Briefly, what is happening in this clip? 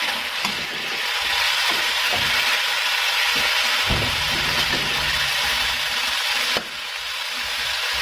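Green bell pepper and mushrooms sizzling in a wok with a little added water, stirred with a metal spatula. There is a steady frying hiss with now and then a short scrape or knock of the spatula against the pan.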